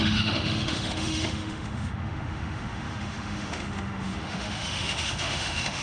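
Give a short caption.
Radio Shack Enforcer RC truck's stock electric motor and gearbox whining in low gear as it drives over leaf litter and dirt.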